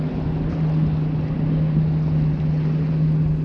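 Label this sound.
engine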